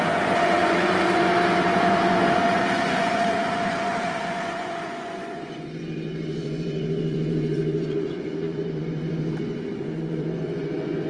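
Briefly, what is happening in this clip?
Vredo VT3306 self-propelled slurry injector's diesel engine running as the machine drives across the field, growing louder as it approaches.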